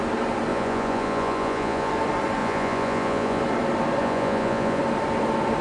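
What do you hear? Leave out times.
VOEST ALPINE DA 300/3 centre lathe running without cutting: a steady mechanical hum with several steady whining tones.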